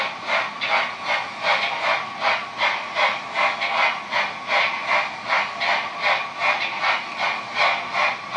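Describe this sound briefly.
Sound-decoder steam chuffing from a model French 231 PLM Pacific steam locomotive with ESU LokSound, played through the model's small speaker.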